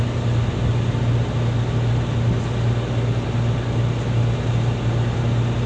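A farm vehicle's engine idling with a steady, unchanging low hum.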